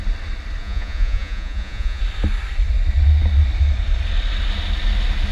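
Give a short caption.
Longboard wheels rolling fast on asphalt during a downhill run, under heavy wind buffeting on the microphone of a pole-held camera. The sound is a steady rushing rumble with small swells.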